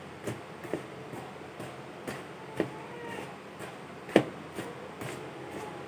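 Fingers rubbing and pressing crumbly nankhatai dough of ghee, sugar and flour in a bowl: soft rustling with irregular sharp clicks and knocks against the bowl, the loudest a little before four and a half seconds in.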